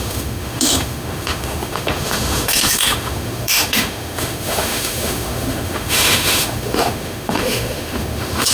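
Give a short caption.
Metal spoon and fork clinking and scraping on a large stainless steel plate in irregular clicks while someone eats.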